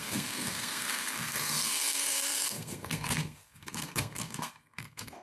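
Handling noise around a plastic Lego train set: a steady rustling hiss for nearly three seconds, then a run of scattered clicks and knocks of plastic pieces.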